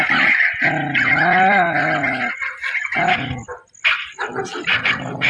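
A dog vocalising in long, drawn-out growling moans that rise and fall in pitch, breaking into shorter calls from about three seconds in.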